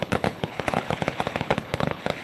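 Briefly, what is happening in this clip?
Fireworks display firing a dense, rapid barrage.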